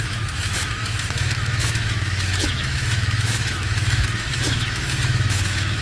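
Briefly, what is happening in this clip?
Small electric motor driving a miniature conveyor belt: a steady, pulsing low hum.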